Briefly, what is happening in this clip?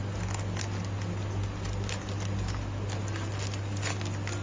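Paper burger wrapper rustling and crinkling in short, scattered bursts as the burger is handled and lifted out of it, over a steady low hum.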